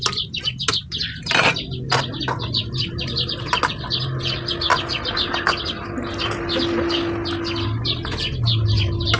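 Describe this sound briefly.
A knife and fork carving a roast chicken, clinking sharply and irregularly against the metal pan, tray and china plates as pieces are served. Birds chirp rapidly and continuously underneath.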